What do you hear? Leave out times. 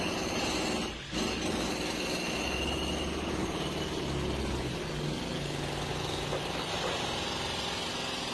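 Steady mechanical running noise of a motor or machine.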